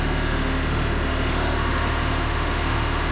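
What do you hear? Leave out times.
A few light clicks and knocks.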